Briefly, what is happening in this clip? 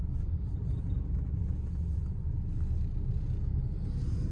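Maruti Suzuki Ciaz's engine and tyres heard from inside the cabin while driving: a steady low rumble.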